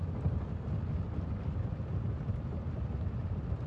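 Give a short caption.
Stone crusher machine running with a steady low rumble.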